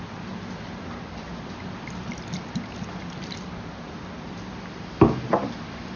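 Liquid seasoning poured from a bottle onto a plate of raw fish pieces, heard as two short splashes a fraction of a second apart about five seconds in, over a low steady hum.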